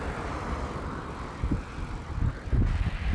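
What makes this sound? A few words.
wind noise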